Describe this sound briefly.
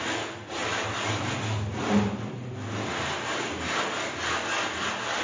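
A Styrofoam boat hull being hand-sanded with a sanding block, rubbed back and forth in repeated rasping strokes.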